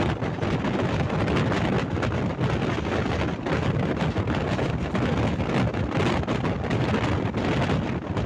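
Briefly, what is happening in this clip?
Wind buffeting the microphone held out of a moving passenger train, over the steady running rumble of the train on the track.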